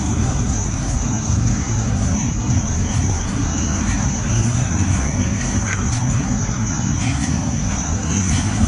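Steady, unbroken high-pitched chorus of night insects such as crickets, over a constant low hum, with a few faint rustles.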